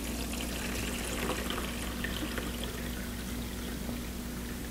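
Cold water being poured faintly from a glass carafe into the top reservoir of a BUNN Velocity Brew coffee brewer, a soft trickle that slowly tapers off. The water is going in to flush the hot water out of the brewer's internal tank.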